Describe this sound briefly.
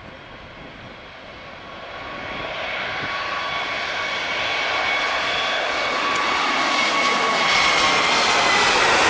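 Airbus A320neo's twin turbofan engines at takeoff thrust as the airliner lifts off and climbs overhead. The roar grows steadily louder.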